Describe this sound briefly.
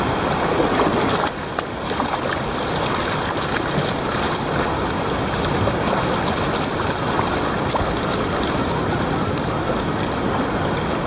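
Fast river water rushing through a riffle and splashing against the bow of a kayak, a steady, loud rush.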